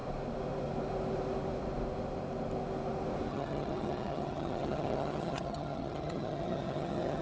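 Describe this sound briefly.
Interior of an electric tram running along its track: a steady low rumble and hum.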